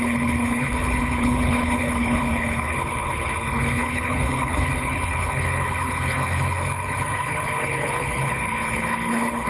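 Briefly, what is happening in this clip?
Racing motorcycle engine running hard on track, its revs climbing and falling again and again with throttle and gear changes through the corners, over a steady rush of wind noise.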